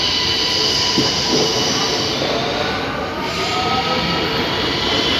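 ÖBB Cityjet electric multiple-unit train moving past along the platform: steady running and wheel noise with a whine of several held tones from its electric drive, and a gently rising whine about halfway through.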